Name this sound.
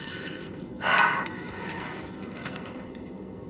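drinking straw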